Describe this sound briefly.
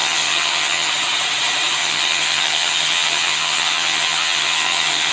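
Band sawmill machinery running steadily with a constant mechanical noise.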